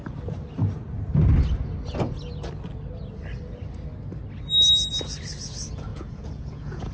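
Birds chirping: a brief high whistle followed by a rapid high trill about four and a half seconds in, and a wavering high trill near the end. A single dull thump about one and a half seconds in, with a faint low hum underneath.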